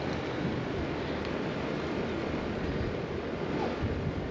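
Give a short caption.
Steady rushing water noise with wind, and a few faint ticks.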